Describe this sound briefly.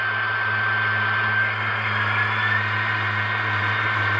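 Paragon 4 sound decoder in an HO-scale Broadway Limited EMD GP35 playing diesel engine sound through the model's small speaker as the locomotive pulls against a force gauge.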